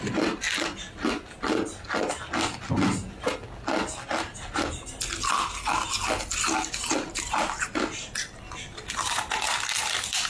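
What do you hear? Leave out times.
Hard crushed ice bitten and chewed in the mouth.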